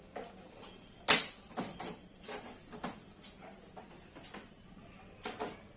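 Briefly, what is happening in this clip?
Irregular clicks and taps of a thin hand tool and fingers against the metal and plastic frame of an opened LED TV panel.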